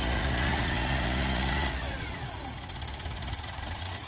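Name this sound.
tractor engine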